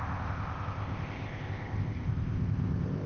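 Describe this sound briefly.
BMW inline-four superbike engines with Akrapovic exhausts running loud and steady, over road traffic noise.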